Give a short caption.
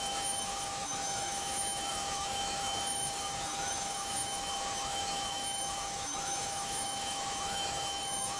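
Router spindle on a CNC Shark machine running at a steady high whine while its bit carves into a wooden door panel, with a fainter tone beneath that wavers up and down as the head moves through the cut.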